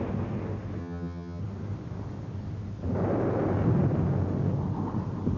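Rumbling of a bombardment: continuous low explosion noise, swelling into a heavier, louder blast about two and a half seconds in, with a few sharp thuds near the end.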